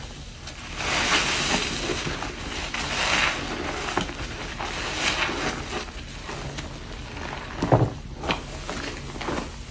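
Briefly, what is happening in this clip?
A soap-loaded sponge being squeezed and kneaded by hand in a basin of sudsy water: wet squelching and the fizz and crackle of thick foam. There are two longer stretches of hissing foam, with scattered short squishes between them.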